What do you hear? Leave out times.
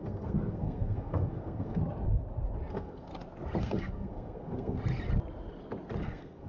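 Knocks and rubbing of gear against a fishing boat.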